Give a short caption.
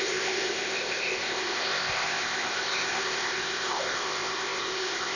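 Paint spray gun spraying undercoat, its air supply giving a steady rushing hiss with a constant whine.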